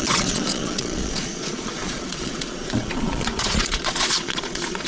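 Hot frying oil crackling over a steady faint hiss, with scattered sharp clicks and rustles.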